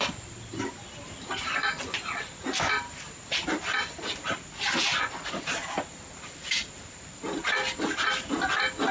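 Bee hive smoker's bellows being worked, giving a series of short breathy puffs of air through the smouldering orange-peel fuel, with clicks and rattles as it is handled.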